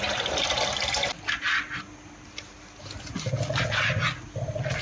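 Kitchen tap running into a stainless steel pot in the sink, stopping abruptly about a second in. After that it is quieter, with a couple of short sounds.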